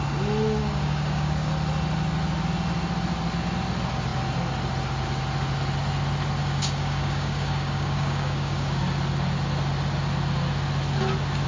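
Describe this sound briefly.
Fire trucks' diesel engines running steadily under pump load, with water pouring from their discharges into a portable dump tank.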